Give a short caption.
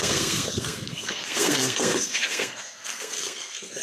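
Handling noise from a bundle of long black plastic pipes being tied with rope and lifted: irregular scraping, rustling and knocks.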